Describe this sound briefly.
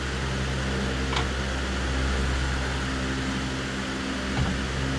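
A steady electric motor hum, like a running fan, fills the garage, with a dozen or so light clicks and knocks of tools and hardware being handled scattered through it.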